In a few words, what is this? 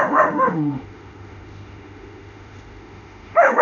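dog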